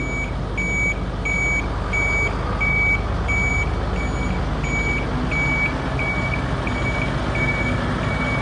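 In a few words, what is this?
reversing alarm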